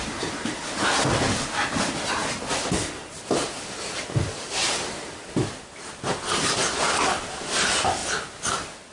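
Golden retriever and Labrador puppy playfighting: short, irregular bursts of dog breathing and scuffling on the carpet.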